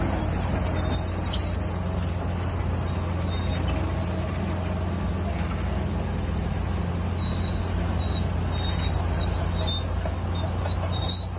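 Vintage crawler dozer's engine running steadily under load while it pushes dirt with its blade: a loud, constant low drone.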